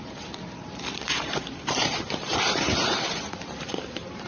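Woven plastic sack crinkling and rustling under a hand, with a few sharp crackles and a louder rustle about two seconds in.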